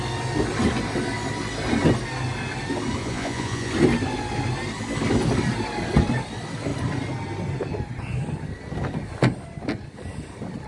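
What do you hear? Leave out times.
Tuff Winch TW200 electric anchor winch running as it hauls the anchor line aboard. A whine that wavers in pitch as the load changes.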